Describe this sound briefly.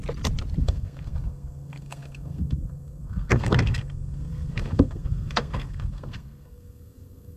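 Repeated knocks, thumps and clicks from handling on a fiberglass bass boat's deck over a low steady hum.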